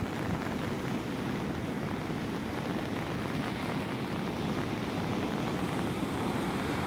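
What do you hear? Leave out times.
Heavy double-overhead ocean surf breaking and washing up the beach, a continuous rush of noise that swells a little as waves break.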